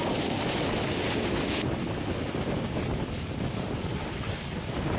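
Wind buffeting the microphone while riding downhill at speed, a loud, unpitched rush; the higher hiss drops away about two seconds in.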